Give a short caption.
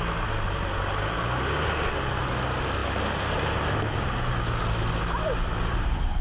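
Kubota M6040 tractor's diesel engine running steadily under work, its pitch wavering up and down as the engine speed changes.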